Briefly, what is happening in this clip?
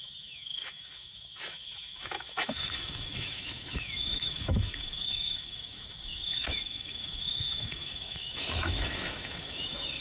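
Insects chirring in a steady high drone.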